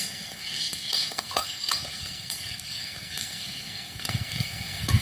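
Handheld stapler snapping shut again and again, driving staples through the folded top of a milk carton to seal it. About eight sharp clicks come at uneven intervals, the loudest about one and a half seconds in.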